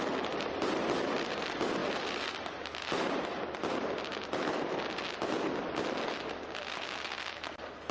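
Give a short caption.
Fireworks going off.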